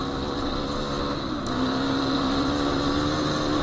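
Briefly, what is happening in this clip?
A 2016 Suzuki RM-Z250 four-stroke single-cylinder motocross bike being ridden on a dirt track, its engine revving up and easing off with the throttle.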